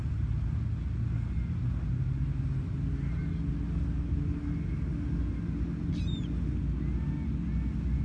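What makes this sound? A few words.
engine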